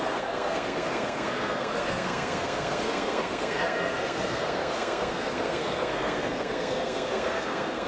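Steady hubbub of many voices from a crowd echoing around a large sports hall, blended into a continuous din with no single voice standing out.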